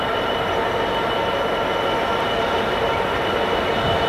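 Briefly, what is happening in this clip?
Freightliner Class 66 diesel locomotive's two-stroke V12 engine running as it hauls a train of hopper wagons slowly toward the listener, with a steady high whine, growing gradually louder.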